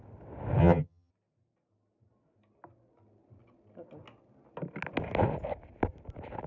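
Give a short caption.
Close mouth sounds of eating and sucking seasoning off fingers.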